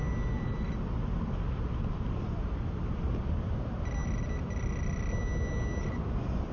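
Metal-detecting pinpointer probing a dug hole, giving a steady high-pitched buzzing tone for about two seconds at the start and again for about two seconds midway, with a short break: the sign of a metal target in the soil. Soft rustling of soil and grass runs underneath.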